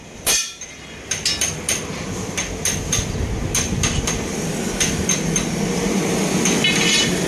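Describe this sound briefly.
Sledgehammer striking a steel truck leaf-spring leaf on an anvil.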